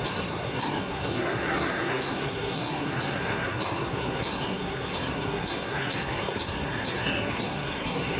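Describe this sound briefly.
Outdoor ambience over a steady hiss.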